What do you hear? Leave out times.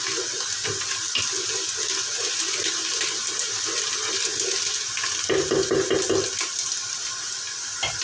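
Chopped onions sizzling in hot oil in a pan: a steady hiss with small crackles.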